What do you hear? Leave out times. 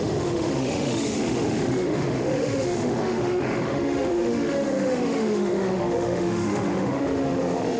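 V8 touring race cars' engines running hard on the circuit, several cars at once.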